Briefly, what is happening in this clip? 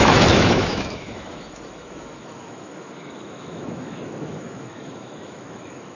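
A small child's voice inside a moving car over the engine's rumble.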